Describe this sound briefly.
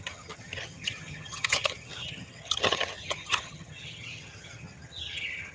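Close-up sound of a person eating by hand: biting and chewing crunchy food.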